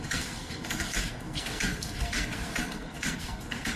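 Avet lever-drag reel ticking unevenly, about three or four ticks a second, as line is pulled off the spool against a set drag during a drag-scale test.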